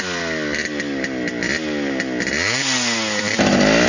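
Yamaha RX100's 100cc two-stroke single-cylinder engine revving in repeated throttle blips, the pitch rising and falling. About three and a half seconds in it gets suddenly louder as the bike is ridden close by.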